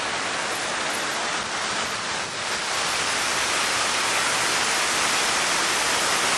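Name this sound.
fountain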